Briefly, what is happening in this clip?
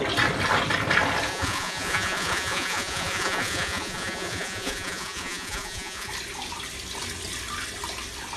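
A cat licking the wet floor of a bathtub.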